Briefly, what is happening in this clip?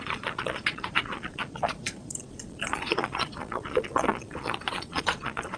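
Close-miked eating sounds of a person chewing and biting mushrooms in a spicy sauce.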